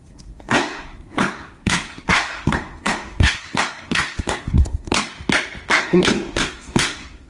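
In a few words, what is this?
impacts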